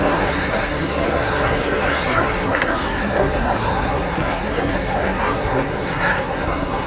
Den Haag, Nederlands - Bar terraces
Grote Markt. On a very sunny Saturday afternoon, the bar terraces are absolutely completely busy ! Happy people discussing and drinking.